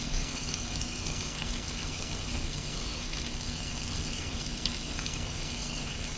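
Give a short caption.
Tri-tip beef roast searing in a very hot roasting pan on the stovetop: a steady sizzle and crackle of the meat in hot fat.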